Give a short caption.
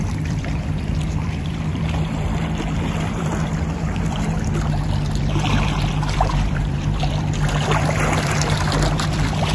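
Small waves of a calm sea lapping and washing at the shore.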